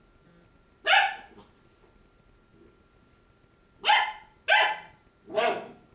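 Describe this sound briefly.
Labradoodle puppy barking at her own reflection in a glass cabinet door.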